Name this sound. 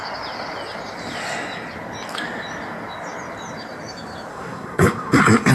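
vocal sound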